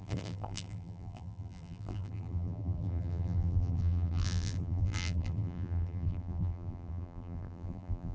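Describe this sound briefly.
Outdoor ambience.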